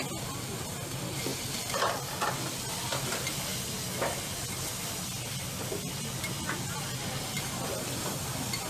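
Bok choy and carrots sizzling on a hot flat-top griddle, a steady hiss, with the metal spatula clacking and scraping on the steel plate every second or two as the vegetables are tossed.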